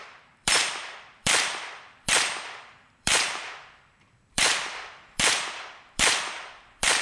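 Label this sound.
rifle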